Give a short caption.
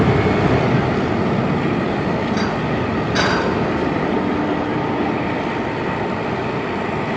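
Steady drone of a fishing trawler's engine idling in the lock.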